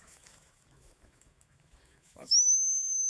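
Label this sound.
whistle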